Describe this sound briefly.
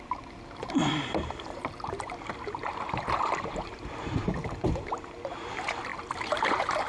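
A large fish being lowered over the side of a boat and released: scattered knocks and bumps against the hull with water disturbed around the boat's side.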